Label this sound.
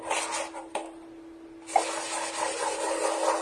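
ink blending tool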